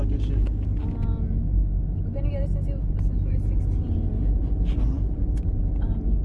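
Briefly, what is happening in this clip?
Steady low road and engine rumble inside a moving car's cabin, with voices heard now and then over it.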